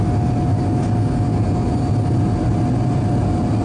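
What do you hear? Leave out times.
Cabin sound of a BAe 146-family 'Jumbolino' climbing after takeoff: the steady, loud roar of its turbofan engines heard through the fuselage, with a deep drone underneath.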